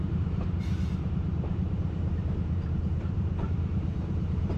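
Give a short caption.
Tezgam Express passenger train running at high speed: a steady heavy rumble of wheels on rail with scattered clicks.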